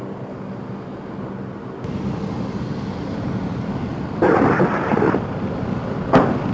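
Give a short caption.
MD 530F attack helicopter heard from the cockpit, its turbine engine and rotor giving a steady whine over a low rumble.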